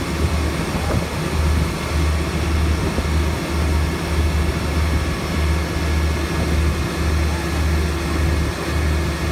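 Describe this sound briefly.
A large engine running steadily at constant speed: a low drone that pulses slowly and evenly, with no change in pitch or level.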